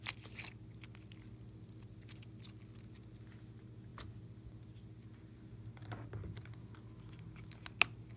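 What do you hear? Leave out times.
Glossy slime mixed with clay being squeezed, stretched and folded by hand, making irregular sticky clicks and small pops.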